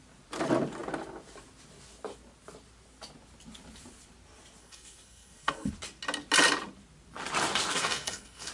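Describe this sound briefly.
Small die-cast toy cars clinking and clattering as they are handled and dropped into the plastic rear hopper of a toy garbage truck, with irregular rattling and scraping bursts.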